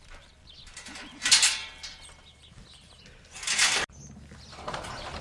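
Goats bleating, two short harsh calls about two seconds apart.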